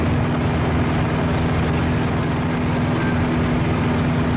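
Just Aircraft Highlander light aircraft in level flight, heard inside the cabin: the engine and propeller drone steadily with a constant hum.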